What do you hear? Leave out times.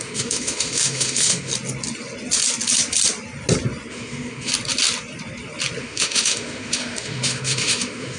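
QiYi plastic speedcube being turned fast: bursts of rapid clicking turns broken by short pauses.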